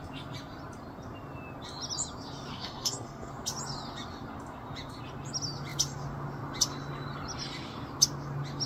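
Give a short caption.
Small birds chirping and calling all around, a steady scatter of short high chirps.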